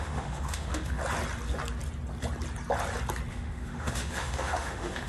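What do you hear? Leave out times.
Pool water sloshing and splashing in irregular surges as a person exercises standing waist-deep, over a steady low hum.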